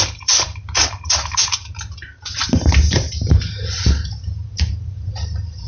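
A trigger spray bottle squirting cleaner onto a washing machine's rubber door seal, five quick hissing sprays in about a second and a half. Afterwards come a few low scuffs and knocks, with a single click near the end.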